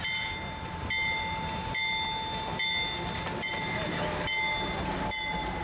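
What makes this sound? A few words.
locomotive bell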